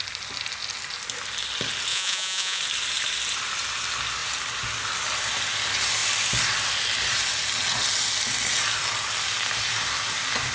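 Minced beef and vegetable ragu sizzling in a frying pan as freshly added canned tomatoes are stirred in with a wooden spoon. The sizzle swells after the first couple of seconds, with a few light knocks near the start.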